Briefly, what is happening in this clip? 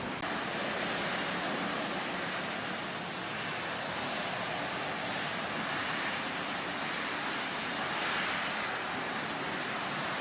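AV-8B Harrier II jump jet's Rolls-Royce Pegasus turbofan running at hover power, a steady loud rushing jet noise as the aircraft hovers and lowers vertically toward the ship's deck.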